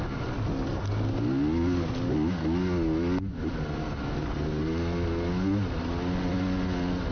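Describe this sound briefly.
Dirt bike engine running hard, its pitch rising and falling over and over as the throttle is opened and rolled off.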